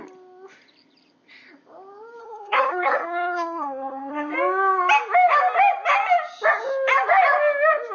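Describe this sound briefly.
Two West Highland White Terriers howling together in long, wavering howls.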